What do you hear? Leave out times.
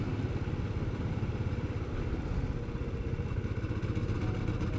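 Motorcycle engine running steadily at cruising speed, with road noise, heard from on the bike.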